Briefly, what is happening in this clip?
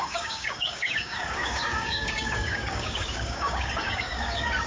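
Dawn chorus of many small birds chirping, with roosters crowing several times.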